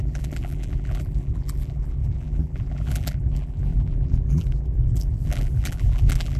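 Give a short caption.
A car on the move, heard from inside: a steady low rumble of road and engine noise with scattered light clicks and rattles.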